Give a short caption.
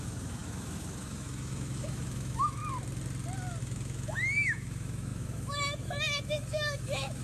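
Children shrieking and calling out several times, with high rising-and-falling squeals, over a steady low outdoor hum.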